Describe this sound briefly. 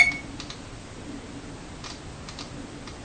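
Brushless ESC beeping through the boat motor as it steps through its timing settings in programming mode.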